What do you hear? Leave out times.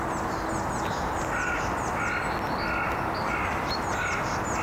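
Songbirds chirping and trilling faintly and high over steady background noise.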